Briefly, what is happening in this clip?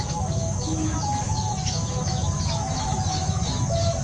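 Small birds chirping rapidly and continuously over a steady low rumble.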